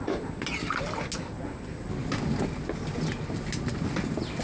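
Scattered faint clicks and pops from a pot of potato curry boiling in a cast-iron kadai over a wood fire, the sharpest about a third of a second in.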